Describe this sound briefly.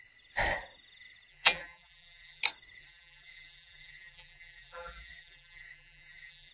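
Night insects, crickets among them, chirping in a steady pulsing chorus of high tones.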